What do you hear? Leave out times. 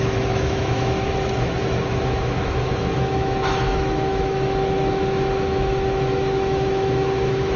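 Vina Roaster commercial drum coffee roaster running: a steady mechanical hum of its motors and fans with a constant tone held throughout.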